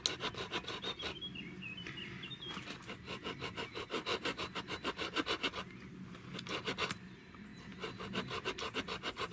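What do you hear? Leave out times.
The small saw blade of a Ganzo G302-H multitool cutting through a thin wooden stick in rapid, even strokes, broken by a few brief pauses. The saw is biting well.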